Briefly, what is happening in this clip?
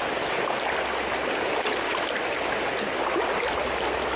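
River water flowing steadily, an even rushing noise.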